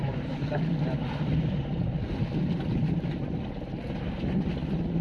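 Outrigger fishing boat's engine running with a steady low hum, under wind and water noise.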